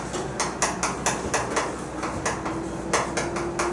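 Chalk writing on a chalkboard: a quick, fairly even run of short taps and scrapes, about four or five a second, as characters are written stroke by stroke.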